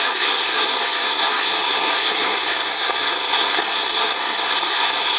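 Trailer-mounted wood chipper running steadily while branches are fed into it, a constant even mechanical din with no distinct changes.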